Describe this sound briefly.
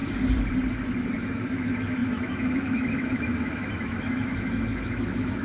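HE3D K280 delta 3D printer running a print: a steady mechanical hum from its stepper motors and cooling fan.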